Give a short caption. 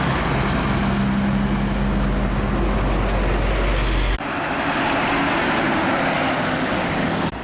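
Heavy diesel trucks, among them a Nissan Diesel rigid truck and a Hino tractor-trailer, driving past close by one after another: a steady low engine drone with tyre and road noise. The sound changes abruptly several times as one pass gives way to the next.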